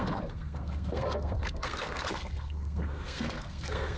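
A small hooked barramundi splashing at the surface beside the boat as it is played in on the line, a few irregular splashes over a steady low hum.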